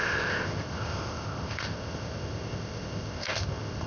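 Two light clicks, about a second and a half apart, over faint room noise, from handling a plastic measuring jug and a handheld infrared thermometer while the melted soap base is checked.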